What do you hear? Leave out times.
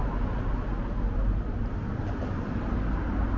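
Busy street ambience: steady car traffic running past with a low rumble, and indistinct voices of passers-by.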